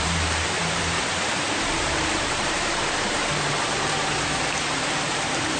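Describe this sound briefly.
Steady rain falling on leaves and grass, an even hiss.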